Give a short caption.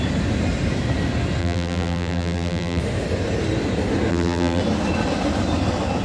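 Double-stack intermodal freight train passing close by: a steady, continuous noise of the cars' wheels running on the rails.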